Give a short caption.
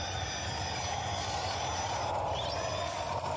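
Small electric RC crawler truck's motor and gearbox whining as it climbs over rock, a steady whine that wavers in pitch with the throttle.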